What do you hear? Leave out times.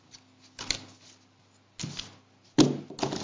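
Cardboard trading-card boxes handled on a table: a few light taps, a knock as one is set down.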